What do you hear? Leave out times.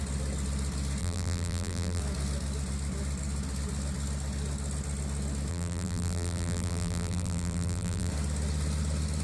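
North American T-6 Texan (Harvard) trainer's nine-cylinder Pratt & Whitney R-1340 radial engine idling steadily on the ground, propeller turning.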